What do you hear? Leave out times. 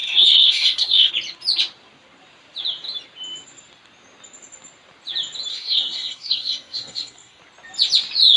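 Blue-rumped parrots (puling, tanau) calling.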